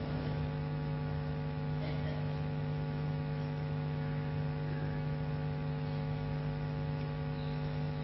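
Steady electrical hum from the microphone and sound system, a low drone with a few fixed higher tones above it, unchanging throughout.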